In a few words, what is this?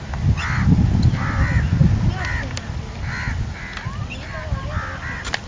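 bird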